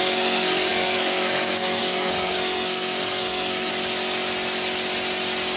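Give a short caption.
Electric pressure washer running steadily, its motor and pump humming under the hiss of a foam lance spraying soap foam onto a car.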